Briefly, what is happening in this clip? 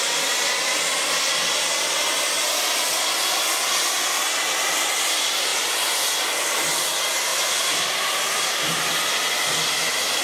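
Steam hissing loudly and steadily from an LSWR T9 4-4-0 steam locomotive standing in a station, with ringing tones in the hiss.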